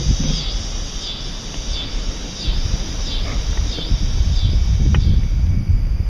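Insects singing in a pulsing rhythm, about three pulses every two seconds, fading out near the end, over a low rumble of wind on the microphone.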